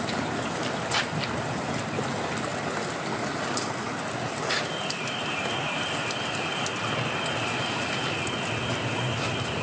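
Steady hiss of a wet street outdoors, with a steady high tone that comes in about halfway through and holds.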